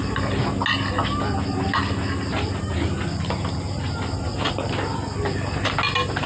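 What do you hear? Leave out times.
A metal spoon clinking and scraping against a plate while someone eats rice, with a few sharp clinks spread through.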